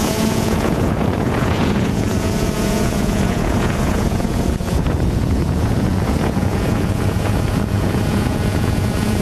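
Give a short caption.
Multirotor drone's propellers whirring steadily with wind noise on the microphone.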